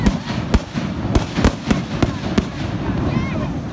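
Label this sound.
fireworks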